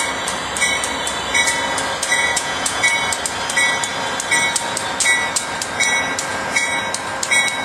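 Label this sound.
locomotive bell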